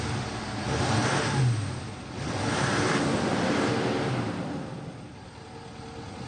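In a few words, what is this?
diesel engine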